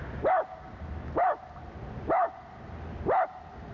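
Long-haired miniature dachshund barking four times, about a second apart.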